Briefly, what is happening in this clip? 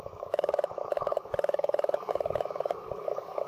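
King penguins calling.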